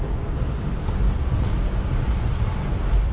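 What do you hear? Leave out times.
Steady low rumble of city street traffic mixed with wind on the microphone of a moving bicycle.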